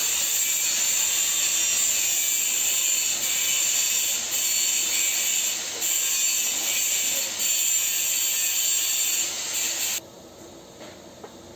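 Electric welding arc on a small steel pipe joint: a steady, loud hiss that cuts off suddenly about ten seconds in as the arc is broken, followed by a few faint clicks.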